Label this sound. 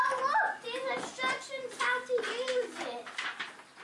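child voice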